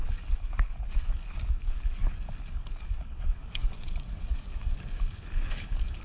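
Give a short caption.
Wind buffeting the microphone and tyre rumble from an e-bike riding fast over a forest trail, with frequent sharp knocks and rattles as it takes bumps.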